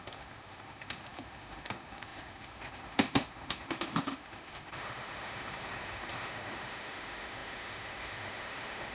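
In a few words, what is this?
boiling pot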